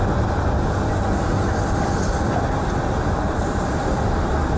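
Steady low rumbling outdoor noise with a faint hiss, even throughout with no distinct events.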